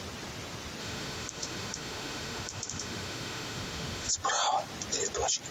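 A man's hushed, whispered voice speaks a short phrase about four seconds in, over a steady hiss. A few faint clicks come before it.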